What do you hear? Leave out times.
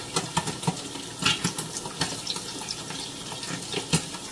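Eggs frying in a covered stainless-steel pan: a soft sizzle with irregular pops and crackles of spattering fat and moisture under the glass lid.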